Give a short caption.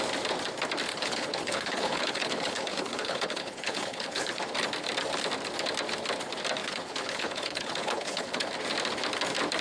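Hailstorm: hail and heavy rain pelting a wooden deck and window glass, a dense, steady patter of countless small impacts.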